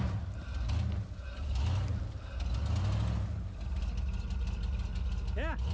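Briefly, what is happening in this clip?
1980s Ford Bronco engine revving in repeated surges under load as the truck struggles for traction over a rut, tyres scrabbling in loose dirt. Without a locking differential, a wheel loses grip and spins.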